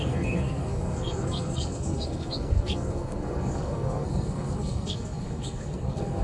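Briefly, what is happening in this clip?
Several songbirds chirping and calling, many short chirps and trills overlapping, over a steady low background rumble.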